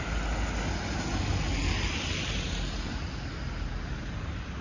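Street traffic: a vehicle passes, its noise swelling to a peak about two seconds in and then fading, over a steady low rumble.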